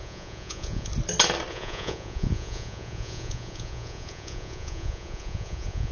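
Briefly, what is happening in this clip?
Small metal tools and stand parts clinking and knocking on a table as the cutting stand is handled and assembled.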